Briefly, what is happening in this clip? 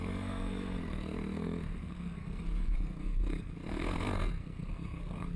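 Dirt bike engine heard from on the bike, revving up and down with the throttle on a rough trail, under scraping and clattering from the bike over rutted ground.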